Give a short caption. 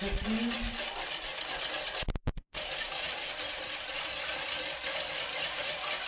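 Wire balloon whisk beating milk and sugar in a plastic bowl: a fast, continuous rattling and swishing of the wires through the liquid and against the bowl's sides as the sugar is mixed in to dissolve.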